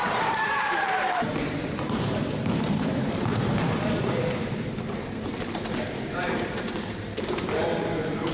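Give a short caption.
Basketball game in a gym: a ball bouncing on the hardwood floor amid repeated knocks and thuds, with voices of players and onlookers calling out, echoing in the hall.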